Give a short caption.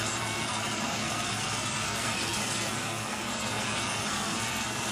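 Steady cockpit noise of a military jet in flight: a constant rush of engine and airflow with a low, even hum underneath.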